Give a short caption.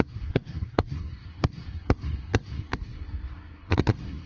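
Fireworks shells going off at close range.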